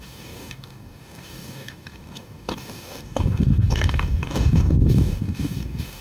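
Wind buffeting the microphone in uneven gusts that start about halfway through, with a few light clicks and rustles.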